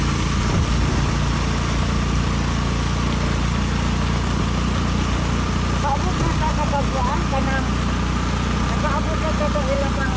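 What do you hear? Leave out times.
Vehicle engine running at a steady hum while driving through heavy rain, the rain and wind making a constant hiss over it. Faint voices are heard briefly a few times.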